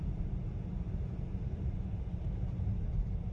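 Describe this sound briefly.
Steady low rumble of a Volvo sleeper coach driving, with engine and road noise heard from inside the cabin.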